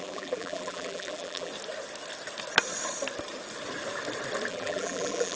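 Underwater ambience picked up by a camera in a waterproof housing: a steady hiss with scattered faint clicks, and one sharp click about two and a half seconds in.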